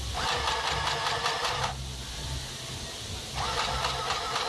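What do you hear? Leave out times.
Electric mini sewing machine running on its low speed setting in short bursts.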